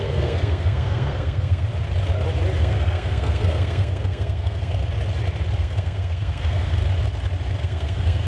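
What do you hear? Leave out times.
Outlaw Anglia drag-racing cars' engines, loud throughout.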